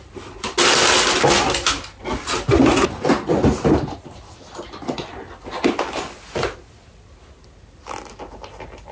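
Tissue paper rustling and a cardboard shoe box being handled as a platform shoe is unpacked, with a sharp knock at the start and a few more knocks and bumps over the next several seconds.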